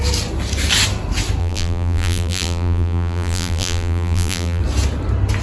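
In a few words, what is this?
footsteps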